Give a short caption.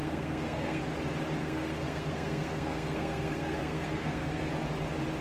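Electric fan running steadily in the room: a constant whir with a low hum.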